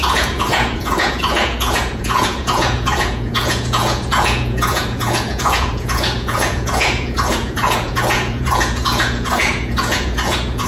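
A dog lapping water from a bowl in a steady rhythm of about three laps a second.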